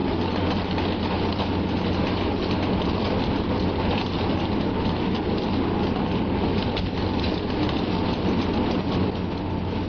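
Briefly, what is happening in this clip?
Steady, dense rushing noise over a low steady hum on the deck of a working fishing vessel: wind and sea with the ship's engine running.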